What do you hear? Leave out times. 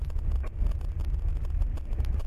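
Inside a moving car, engine and tyre noise picked up by a windshield-mounted dashcam: a loud, steady low rumble on a wet road.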